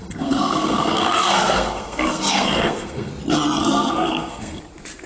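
Pigs squealing and grunting in several loud bouts with short pauses between, as they are caught and driven for sale.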